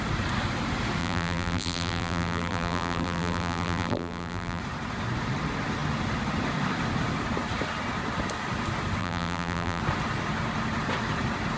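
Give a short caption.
Fire engine's diesel engine running steadily, with a few sharp cracks or knocks at intervals.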